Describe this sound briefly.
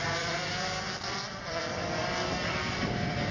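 Racing motorcycles running past on the track, more than one heard at once, their engine notes rising steadily in pitch as they accelerate.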